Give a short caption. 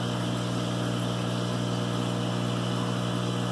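Steady electrical hum of running aquarium equipment, a low even drone.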